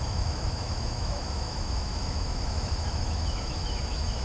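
Outdoor ambience of insects in a steady, high-pitched drone over a low rumble, with a few faint chirps near the end.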